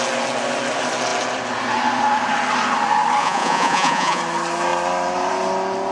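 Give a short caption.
Racing car engines running hard on a circuit, their pitch rising and falling as the cars accelerate and brake.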